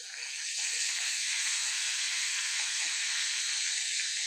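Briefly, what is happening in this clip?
Stone pestle knocking and grinding chilies in a stone mortar, soft and irregular. It cuts abruptly to whole fish frying in hot oil in a pan.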